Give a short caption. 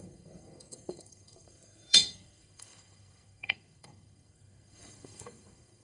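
Scattered light metallic clicks and taps from hands fitting a rear drum brake wheel cylinder and starting its mounting nuts behind the steel backing plate.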